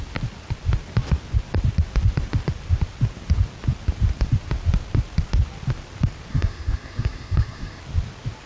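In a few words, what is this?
touchscreen tapping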